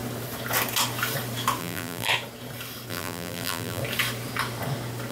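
A dog chewing a carrot: faint, irregular crunches and clicks, the sharpest about two seconds in.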